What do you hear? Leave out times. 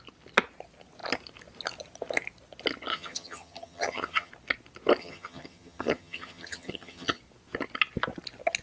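Close-miked chewing and biting of candy, a dense run of sharp mouth clicks and bites that thins out a little late on.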